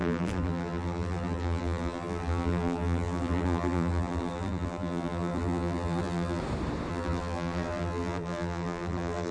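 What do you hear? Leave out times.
Jet airliner engines at takeoff power.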